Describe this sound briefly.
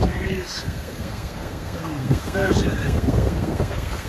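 Wind buffeting the microphone over the rush of waves along a sailing catamaran's hulls, swelling and easing as the boat rolls.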